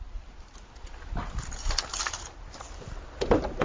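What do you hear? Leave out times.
Car keys with a flip-key fob jangling in the hand.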